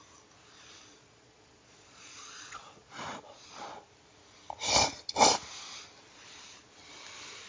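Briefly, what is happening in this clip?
A person's breath sounds: a few soft, breathy exhalations.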